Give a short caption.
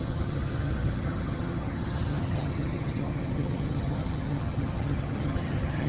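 City road traffic led by a bus driving up and passing close.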